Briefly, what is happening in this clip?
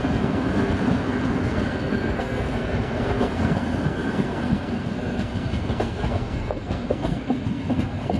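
Train of grey vintage passenger coaches rolling past at close range: a steady rumble of wheels on rail with clickety-clack over the rail joints.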